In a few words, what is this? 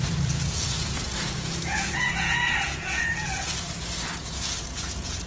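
rooster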